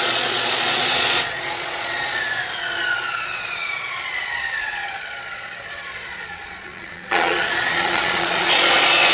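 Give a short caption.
Laxton LX249 14-inch abrasive cut-off saw grinding through thin square steel hollow tube.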